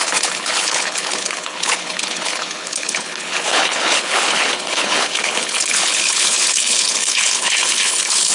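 Walleye fillets sizzling in hot melted butter in a small frying pan, a steady hiss full of fine crackles and pops. It gets busier and a little louder about five and a half seconds in, as more fillets are laid in.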